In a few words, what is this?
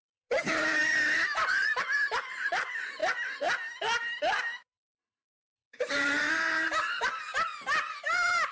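laughter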